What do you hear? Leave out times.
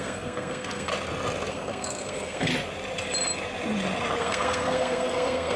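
Toy train's small electric motor whirring steadily as it runs along its plastic track.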